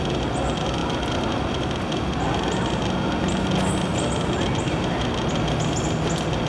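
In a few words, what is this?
birds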